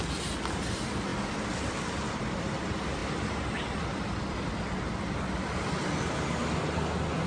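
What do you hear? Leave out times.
Diesel engines of tanker semi-trucks running as they pass close by: a steady low drone throughout.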